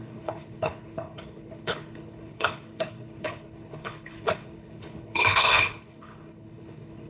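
Kitchen knife chopping soft roasted green chillies on a plastic cutting board: irregular sharp knocks of the blade on the board, roughly one or two a second. About five seconds in there is a louder noise lasting about half a second.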